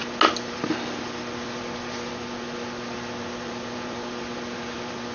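A knife blade working wall grout from a cup into the end of a metal vial tube: a few brief scrapes and one sharp click about half a second in. After that only a steady electrical mains hum.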